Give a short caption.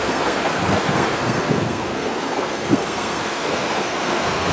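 Wind buffeting the microphone in uneven gusts over a steady wash of sea and waves.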